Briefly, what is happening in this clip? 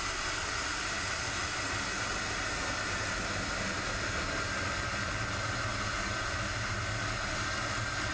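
Onboard sound of a radio-controlled scale Aermacchi MB-339 model jet in flight: the steady whine of its jet engine over a constant rush of air, with the high pitch dipping and recovering a couple of times.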